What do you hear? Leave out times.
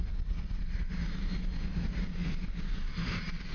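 Northrop F-5 fighters' twin General Electric J85 turbojets running at taxi power as the jets roll past: a steady high turbine whine over a low rumble.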